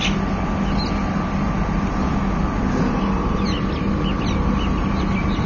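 A few faint, short bird chirps over a steady background hum.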